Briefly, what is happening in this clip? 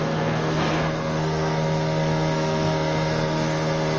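Mariner 25 hp outboard motor pushing an inflatable boat along at a steady cruise, its engine note even.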